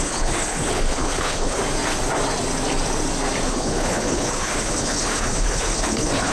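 Steady high-pitched shrilling of insects in summer, with a few faint taps.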